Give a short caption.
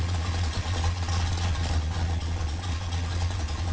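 An engine idling loudly with a deep, steady rumble.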